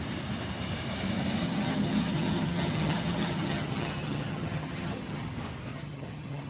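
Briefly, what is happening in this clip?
Freight train cars rolling along the rails.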